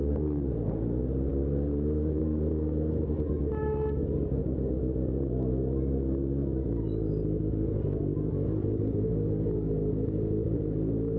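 Benelli 600i superbike's inline-four engine running steadily while riding, its pitch dipping and climbing again about half a second in. A horn toots briefly about three and a half seconds in.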